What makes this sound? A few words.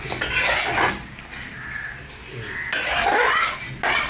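ladle and pan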